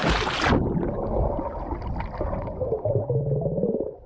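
A short splash as something plunges into the water, then muffled underwater sound picked up by a submerged camera: gurgling and low rumbling with a few wavering tones, fading near the end.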